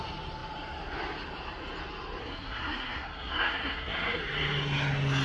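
Crop-dusting plane's engine and propeller droning as it passes. A high whine slowly falls in pitch at the start, and a steady low hum comes in about four seconds in as the sound grows louder.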